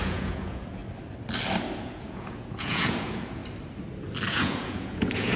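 Short scraping and rattling sounds from the volleyball net standard's hardware being handled, several in a row, a second or so apart.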